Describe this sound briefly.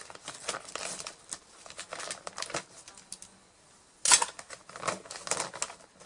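Large plastic sack of peat crinkling and rustling irregularly as hands work at its open top and reach into it.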